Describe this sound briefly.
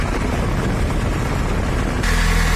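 Four-cylinder gasoline engine running at idle during an ignition timing check.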